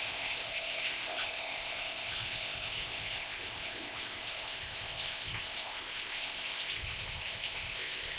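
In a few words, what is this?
water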